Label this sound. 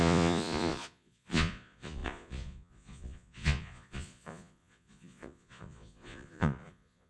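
tools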